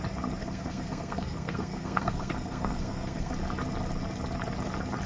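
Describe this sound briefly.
Chicken curry sauce simmering in an open pot: a steady bubbling with small scattered pops.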